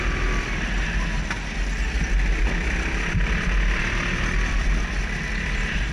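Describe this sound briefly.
Go-kart engine running at speed heard from on board.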